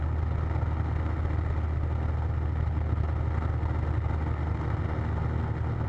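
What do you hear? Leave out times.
Light aircraft's engine and propeller droning steadily in flight, with rushing wind noise over the cockpit.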